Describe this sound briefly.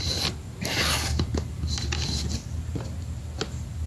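Handling noise from a phone being set down close to its microphone: scattered sharp knocks and taps.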